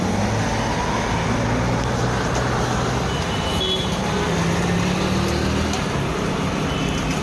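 Road traffic: motor vehicle engines running and passing, a steady hum with low engine tones that drift slightly in pitch.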